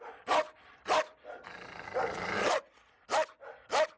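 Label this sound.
dog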